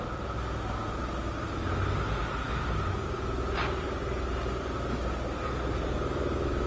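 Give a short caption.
Steady low outdoor rumble, like engine noise, with a thin steady whine above it and a few faint clicks.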